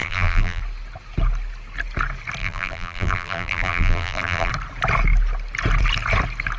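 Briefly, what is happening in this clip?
Creek water rushing and splashing around a kayak's bow as it runs a fast riffle, with paddle splashes, the splashing swelling and easing in irregular surges.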